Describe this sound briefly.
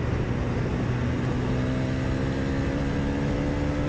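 Motorcycle engine pulling on the move, with wind rushing over the microphone.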